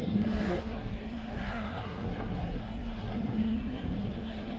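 A boat motor humming at one steady pitch, under a rushing noise of wind and water.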